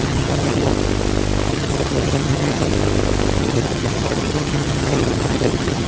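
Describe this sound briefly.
Steady hiss with a low electrical hum and buzz: videotape playback noise from a tape whose picture has lost tracking.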